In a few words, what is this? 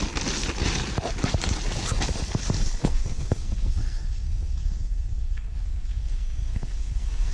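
wind noise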